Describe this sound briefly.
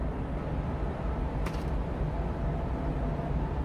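Steady engine and road noise of a 1-ton truck cruising at highway speed, heard from inside the cab while driving through a road tunnel.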